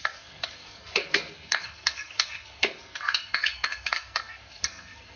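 Chicken frying in oil in a karahi, with sizzling and irregular crackling, and a metal spoon clinking and scraping against the pan as spoonfuls of yogurt go in and are stirred.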